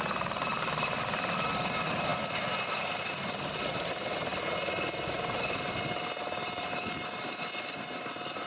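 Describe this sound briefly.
Aérospatiale Gazelle helicopter in a low taxi hover, running steadily: a high-pitched whine from its Astazou turboshaft and Fenestron ducted tail rotor over the rush of the main rotor.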